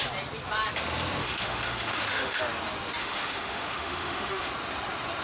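Street-food stall cooking: sharp metal clanks of ladles and spatulas against pots and woks, loudest in the first half-second and again about one and a half to two and a half seconds in, over a steady background hum and people's voices.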